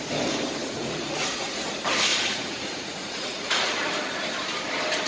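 Electric hoist of a 10-ton double girder gantry crane running as it lowers the hook block: a steady mechanical noise with several sharp clicks and knocks.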